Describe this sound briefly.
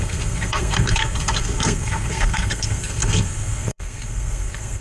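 Light clicks and clatter of small plastic parts as the garage door opener's limit switch assembly is lifted off and taken apart by hand.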